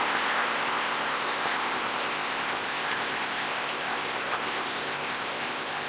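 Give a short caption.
Steady rain falling on jungle foliage, an even hiss.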